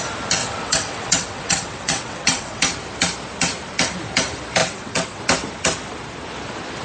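Hammer driving nails into timber: a steady run of about eighteen sharp blows, nearly three a second, stopping shortly before the end.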